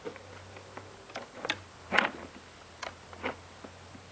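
Light handling clicks and knocks, about half a dozen, as brass bolts and a leather chair back are fitted to wooden chair legs; the loudest comes about two seconds in. A steady low hum runs underneath.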